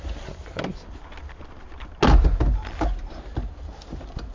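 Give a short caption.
The plastic dash bezel and factory radio being tugged out of the dash by hand: scattered plastic clicks and knocks.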